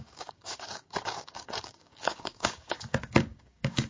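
Small cardboard blind box being torn open by hand: a quick, irregular string of rips, scrapes and crinkles of cardboard, busiest and loudest in the second half.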